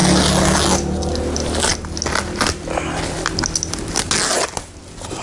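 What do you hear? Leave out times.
Box cutter slicing through the plastic sack wrapping a bale, with crunching and scraping as the blade tears the sack open.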